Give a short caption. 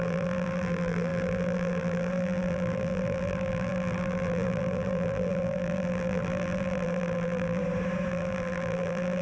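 FPV quadcopter's motors and propellers running steadily in flight.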